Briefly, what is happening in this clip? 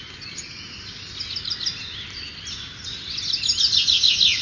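Songbirds singing over a faint steady outdoor hiss.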